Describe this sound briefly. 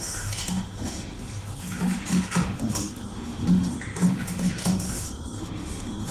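Wire balloon whisk beating flour into a runny egg-yolk batter in a glass bowl: faint, irregular wet swishing with light clicks.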